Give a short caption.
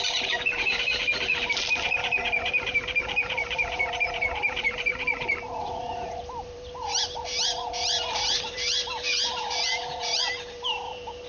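Wild birds calling.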